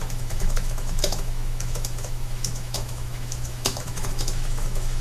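Typing on a computer keyboard: scattered, irregular keystrokes as a short line of text is entered.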